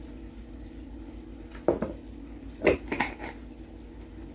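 A few sharp clinks and knocks from a glass jar of pepperoncini being handled over a plastic bowl: one about two seconds in, then a quick cluster of three around three seconds in. A steady low hum runs underneath.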